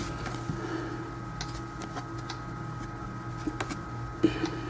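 Football trading cards being handled by hand, with a few light clicks and taps, the sharpest near the end, over a steady low hum.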